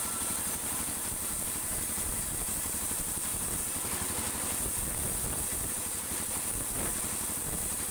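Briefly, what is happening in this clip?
Band sawmill running steadily, its band blade ripping dry teak offcuts into 2 cm boards.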